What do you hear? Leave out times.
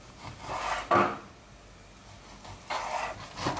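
Chef's knife slicing raw chicken breast on a plastic cutting board.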